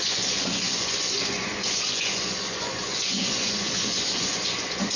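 Kitchen tap running into the sink while something is rinsed under it. The stream's splash swells and drops unevenly, with a few light knocks.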